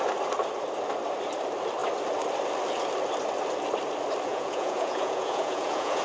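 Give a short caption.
Steady rain falling, an even rushing hiss with faint scattered drop taps.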